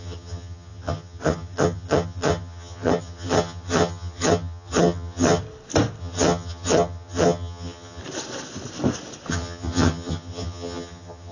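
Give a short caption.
Hammer nailing wooden boards.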